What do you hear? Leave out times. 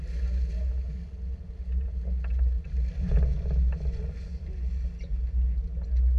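A steady low rumble of wind and the boat on the microphone, with water splashing against the side as a hooked hammerhead shark thrashes beside the stern.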